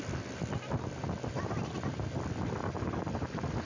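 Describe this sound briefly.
Wind buffeting the microphone of a moving vehicle over the running of small motorcycle engines on the road.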